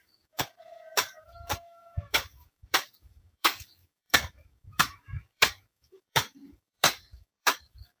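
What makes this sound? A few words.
hoe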